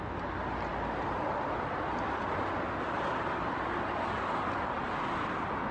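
Steady road traffic noise, a continuous wash of tyre and engine sound with no single vehicle standing out, swelling slightly midway.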